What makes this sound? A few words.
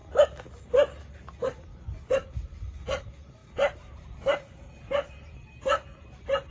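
dog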